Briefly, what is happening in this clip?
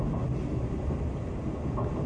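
KiHa 185 series diesel railcar running, heard from inside the train.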